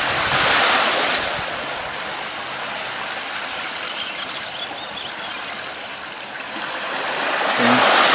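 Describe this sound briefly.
Small waves washing onto a nearby shore.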